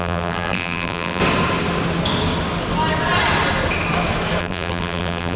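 Floorball play in an echoing sports hall: sticks and the plastic ball knocking several times at irregular intervals, with players' voices calling over the constant hall noise.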